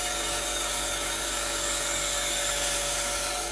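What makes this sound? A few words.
bandsaw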